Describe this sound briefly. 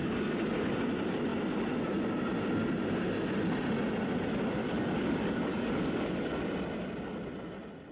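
Nohab MY 105 diesel-electric locomotive, GM-engined, running loudly as it passes close by. A string of heavy freight wagons follows, rolling past with a steady clatter of wheels on the rails.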